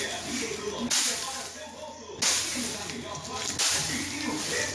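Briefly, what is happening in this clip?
A wooden pole beating a pile of dried bean plants to thresh the beans from their pods.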